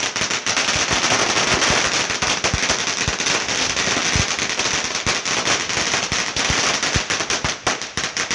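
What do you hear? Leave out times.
A long string of firecrackers going off in a rapid, continuous crackle of pops.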